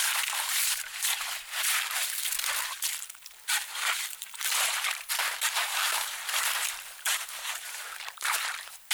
Keeler, CA, USA - Shoveling in Owens Lake bacterial pond
Metabolic Studio Sonic Division Archives:
Shoveling in bacterial pond on Owens Lake. Recorded with Zoom H4N recorder